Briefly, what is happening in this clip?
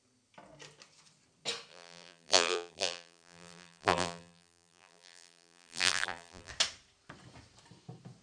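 A young woman coughing and spluttering after swallowing a drink.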